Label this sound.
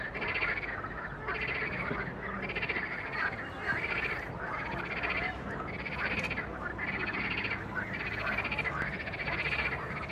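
frogs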